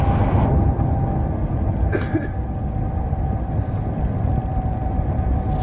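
Cabin noise inside the Shanghai Transrapid maglev train running at high speed while slowing down: a steady low rumble with a thin steady whine above it, and one short click nearly two and a half seconds in.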